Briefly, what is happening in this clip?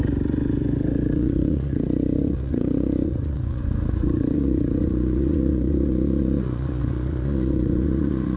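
KTM 500 enduro dirt bike's single-cylinder four-stroke engine running under load on a rough trail. The throttle is rolled off and back on several times, so the engine note dips briefly and picks up again.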